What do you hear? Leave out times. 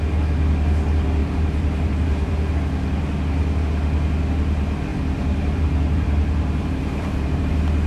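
Narrowboat's diesel engine running steadily, a constant low drone.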